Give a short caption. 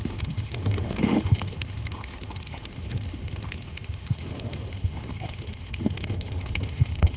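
Underwater sound picked up by a camera held below the surface on a coral reef: a steady low rumble of moving water with scattered sharp clicks and crackles, and a few louder knocks.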